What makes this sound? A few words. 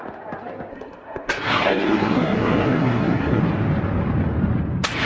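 sound effect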